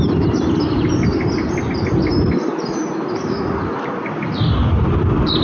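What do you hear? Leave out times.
Outdoor ambience of small birds chirping and trilling.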